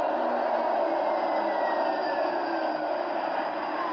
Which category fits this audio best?
Sound effects > Vehicles